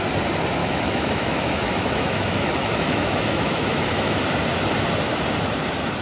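Steady rush of river water at a waterfall.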